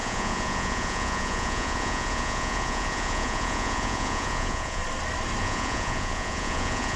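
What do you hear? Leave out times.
2007 Dodge Caravan engine running steadily while Seafoam intake cleaner is drawn in through a vacuum line, with a faint steady whistle over the engine noise. The engine is tired and worn.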